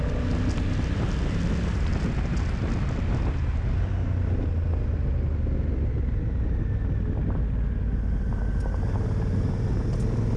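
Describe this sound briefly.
2016 Honda Africa Twin's parallel-twin engine running under way, its pitch rising and falling several times as it accelerates and eases off, over a heavy low wind rumble on the camera microphone.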